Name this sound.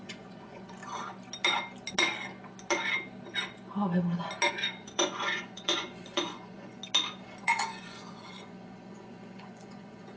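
spoon and bowl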